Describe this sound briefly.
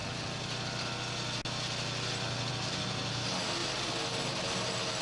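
Small petrol engine of a garden wood chipper running steadily.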